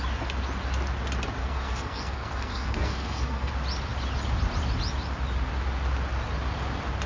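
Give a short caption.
Outdoor ambience in light rain: a steady hiss over a low rumble, with scattered sharp drip-like ticks.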